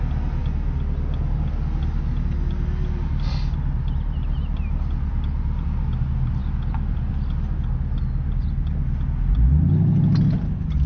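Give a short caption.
Straight-piped Jeep SRT V8 exhaust. It drones steadily while cruising.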